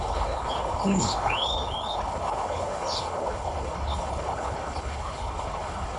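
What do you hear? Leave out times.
Birds chirping and calling in short, scattered notes over a low wind rumble on the microphone.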